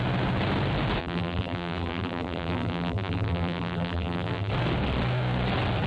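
A live rock band playing: electric guitar, electric bass and drums together, loud and dense, with a bass line holding low notes that shift every second or so.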